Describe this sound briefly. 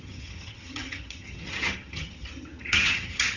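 A sheet of paper being folded and creased by hand on a wooden desk: irregular rustles and crinkles, with soft taps as the folds are pressed flat.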